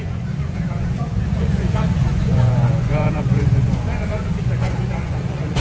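Street noise: a heavy, steady low rumble with distant voices calling out, loudest around the middle.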